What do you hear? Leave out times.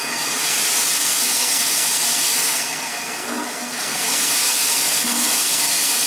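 Steam locomotive venting steam.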